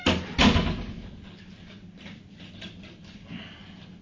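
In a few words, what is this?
door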